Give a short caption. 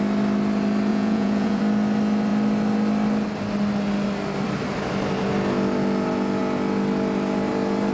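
BMW M3 E30's four-cylinder DTM racing engine, heard from inside the cabin, running hard at high revs under load.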